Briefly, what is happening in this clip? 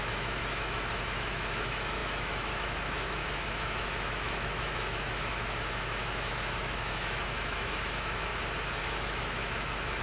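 Farm tractor engine running steadily at idle, a constant even mechanical drone with a low hum.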